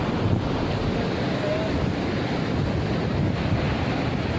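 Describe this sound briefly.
Swollen, muddy river rushing over boulders, a steady loud rush of water mixed with wind buffeting the microphone.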